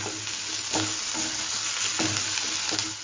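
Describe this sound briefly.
Chopped onion and capsicum sizzling in oil as they are sautéed in a stainless steel kadai, with a slotted steel spoon scraping and clinking against the pan as it stirs.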